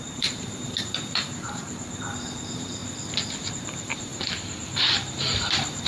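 Scattered sharp snips and clicks of bonsai pruning on a serut (Streblus asper) tree, as twigs and leaves are cut away with small scissors, about nine at irregular intervals. Behind them runs a faint steady cricket trill.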